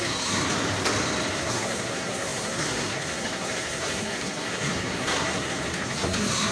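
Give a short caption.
Electric bakery dough-sheeting machine with its conveyor belt running at a steady hum while dough is fed through.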